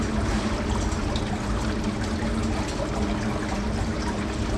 berlin, hermannplatz: warenhaus, springbrunnen - the city, the country & me: fountain & moving staircase at karstadt department store
the city, the country & me: may 28, 2008